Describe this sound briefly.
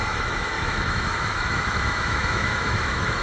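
Go-kart engines running steadily, their pitch rising and falling slowly now and then.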